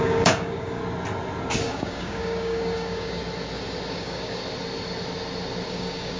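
Toilet flush in a Long Island Rail Road M7 railcar restroom ending: rinse water rushes around the stainless steel bowl and cuts off with a sharp clack under half a second in, and a lighter click follows about a second later. After that the railcar's steady hum goes on.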